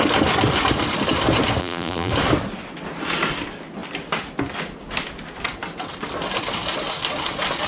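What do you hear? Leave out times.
Benchtop thickness planer's height-adjustment crank being turned, a fast clicking rattle from the carriage mechanism in two spells with a short pause between. The planer's motor is not running.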